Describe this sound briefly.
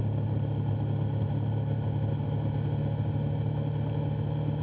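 Motorcycle engine running at road speed, heard from the bike over a steady rush of noise.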